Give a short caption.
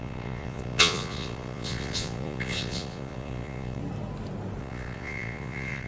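Metal slotted spoon knocking and scraping against a metal wok as cooked food is scooped out.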